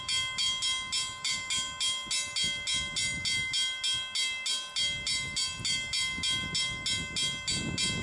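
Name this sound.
crossing bell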